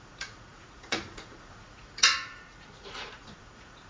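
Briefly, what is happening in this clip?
Irregular sharp clicks and clinks of hands handling the switch housing on the underside of a Crest ceiling fan, loosening its parts for removal; about fifteen clicks.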